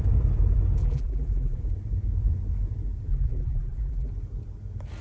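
Low rumble of an electric car's tyres rolling over beach sand, heard from inside the cabin, with no engine note. It gradually gets quieter as the car slows.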